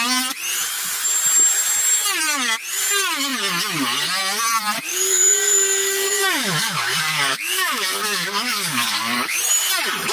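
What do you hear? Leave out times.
Handheld power tool cutting through a plastic model ship hull. The motor's pitch keeps dipping and climbing back as it bites into the plastic, with a thin high whine over it. The cut melts the plastic rather than sawing it.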